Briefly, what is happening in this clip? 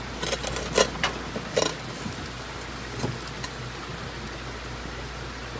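Metal lid lifter working the lid of a cast iron Dutch oven.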